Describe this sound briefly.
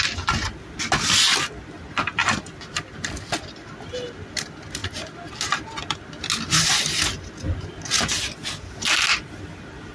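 Plastic Lego chain clinking and rattling as it is handled and laid across Lego plates, in short irregular bursts.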